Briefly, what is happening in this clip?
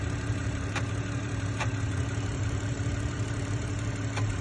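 BMW engine idling steadily, with irregular sharp clicks over the running, in an engine that has a noise of unknown origin.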